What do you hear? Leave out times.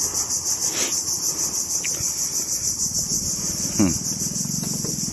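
Mangrove-forest insects calling.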